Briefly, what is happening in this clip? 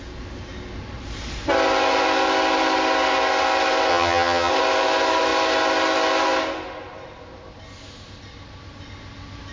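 Diesel freight locomotive's multi-note horn blowing for a grade crossing.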